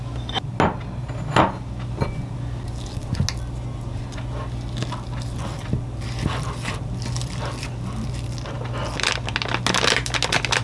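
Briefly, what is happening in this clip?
Food-prep handling sounds: roasted sweet potato being mashed by gloved hands in a glass bowl, with plastic crinkling and scattered light taps and clicks.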